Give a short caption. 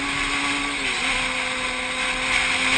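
Motorcycle engine running hard on track, with heavy wind rush over the microphone. The engine note climbs slowly and falls back several times as the bike accelerates and eases off through the corners.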